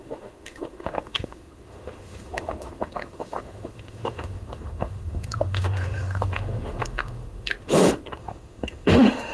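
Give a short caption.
Close-miked wet chewing of steamed vegetable momos, with many small mouth clicks and lip smacks.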